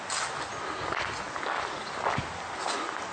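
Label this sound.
footsteps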